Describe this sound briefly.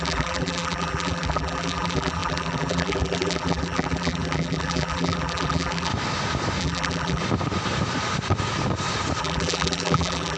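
Express train running along the track with rumble and wheel clatter.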